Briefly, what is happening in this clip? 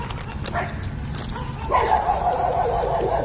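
Dogs barking.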